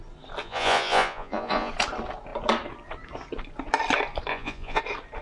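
Oyster shells clinking and scraping against a ceramic plate as they are picked up and handled, mixed with wet slurping of oyster meat: a run of short, sharp clicks and brief noisy strokes.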